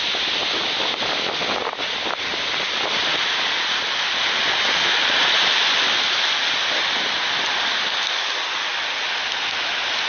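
Gulf surf washing over the shallows: a steady hiss of small breaking waves with no break.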